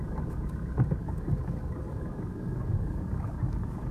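Car driving slowly over a rough, potholed dirt road, heard from inside the cabin: a steady low rumble with a couple of light knocks about a second in.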